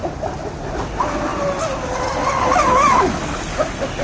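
Traxxas M41 RC catamaran running on 6S power. Its brushless motor whines over a hiss of water, and the pitch rises and falls as the throttle changes, highest about three seconds in.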